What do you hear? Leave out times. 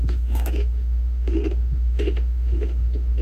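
Close-up crunching and chewing of Takis rolled tortilla chips, a rapid irregular run of crisp crunches, with the foil-lined chip bag crinkling now and then as a hand reaches in.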